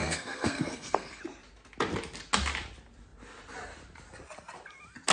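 A small cardboard box being opened by hand: cardboard flaps scraping and rustling, a knock about two and a half seconds in as something is set down on the stone countertop, then plastic packaging crinkling near the end.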